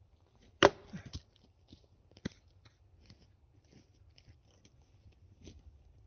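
A heavy machete chopping into wood: one hard strike about a second in, a lighter one about two and a half seconds in and a smaller one near the end, with crunching and crackling between.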